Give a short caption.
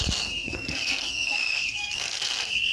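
A barrage of whistling fireworks: many high whistles overlapping and warbling up and down without a break, with crackling pops throughout.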